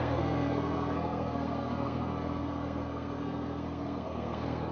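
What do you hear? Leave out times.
An engine idling steadily, with a deep even hum.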